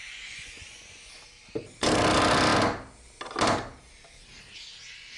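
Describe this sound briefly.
Pneumatic palm nailer hammering nails into wooden ceiling joists to fasten electrical boxes.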